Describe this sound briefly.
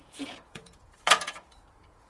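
Plywood sheets being handled.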